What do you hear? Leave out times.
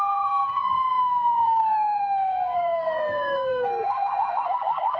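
Emergency sirens of a motorcycle escort and the ambulance it leads, loud and overlapping.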